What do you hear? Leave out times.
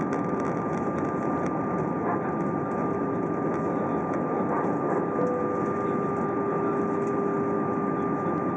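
Steady cabin noise inside an Airbus A320 descending on approach: its jet engines and the air rushing over the airframe, with a thin steady whine and a lower hum running through it.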